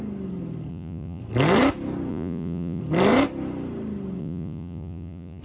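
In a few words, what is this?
car exhaust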